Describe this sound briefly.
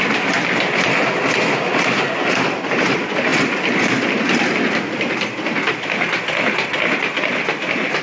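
Printing machine running with a steady, rapid mechanical clatter of clicks.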